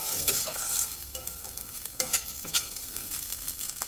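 Flat steel spatula stirring and scraping peanuts, chana dal and green chillies around a stainless steel kadhai, over a steady sizzle of the oil they are roasting in. The scraping strokes come irregularly, most of them in the first few seconds.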